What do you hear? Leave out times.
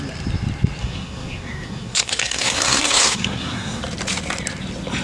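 Dry twigs and paper rustling and snapping as kindling is laid into a clay wood stove.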